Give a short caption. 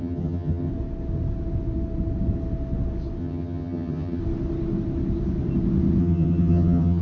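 Canal boat's engine running steadily: a constant hum over a low rumble.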